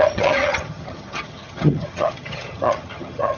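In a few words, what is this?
metal sheet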